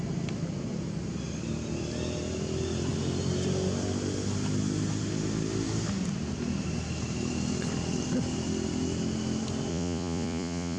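A motor vehicle engine running steadily, a low hum that drifts slightly in pitch, with one short knock about eight and a half seconds in.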